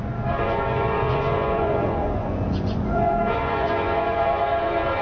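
Amtrak P42DC diesel locomotive's air horn sounding two long blasts as the train approaches, the second starting about two and a half seconds in, over a low rumble.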